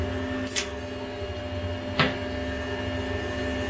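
Steady electrical hum with a low rumble underneath, broken by two brief clicks, about a second and two seconds in.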